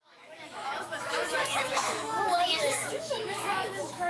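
A brief moment of silence, then a room full of schoolchildren chattering with many overlapping voices, fading in within about half a second.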